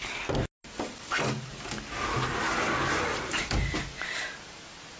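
Wooden closet door handled shut and open: a few dull knocks, about half a second, a second and a half, and near four seconds in, with a brief dropout just under a second in.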